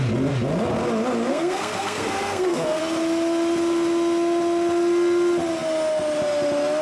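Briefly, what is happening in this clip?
Drag-racing motorcycle engine running at a steady idle.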